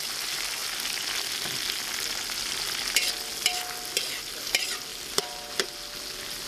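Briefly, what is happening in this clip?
Garlic, chilli and sliced onion frying in oil in a metal wok: a steady sizzle, with frequent clicks and scrapes of a metal spoon stirring against the pan.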